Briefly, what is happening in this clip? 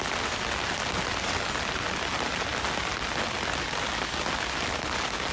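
Heavy rain falling steadily, with many sharp drops tapping on an umbrella overhead.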